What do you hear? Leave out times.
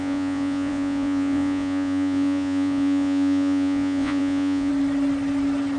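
A steady hum at one fixed, fairly low pitch over faint hiss.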